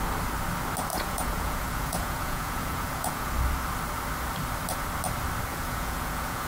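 Computer mouse clicking, about seven faint, sharp clicks at irregular intervals, a couple of them in quick pairs, over quiet room tone.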